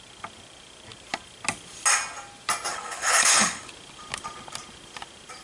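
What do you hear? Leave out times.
Metal frame poles and connector fittings clinking and knocking as the poles are pushed into the fittings and handled on carpet: a string of light clicks.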